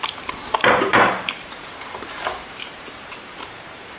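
A bowl and spoon clinking on a tray: small clicks, with a louder clatter about a second in as the bowl is set down, then a few faint ticks.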